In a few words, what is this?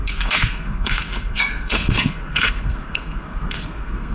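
knocking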